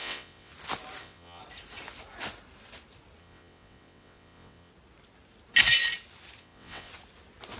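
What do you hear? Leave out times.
A hand saw cutting into a fallen log.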